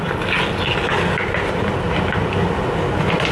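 Scattered light clicks and crinkles of food packaging being opened and handled, a pet-food meal for a cat.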